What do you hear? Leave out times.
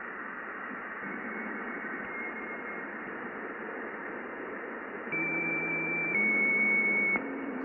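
Recording of Jupiter's radio emissions turned into audio.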